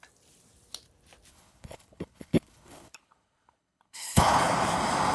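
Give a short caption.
Handheld soldering torch burning steadily as it heats a copper fitting to sweat a solder joint.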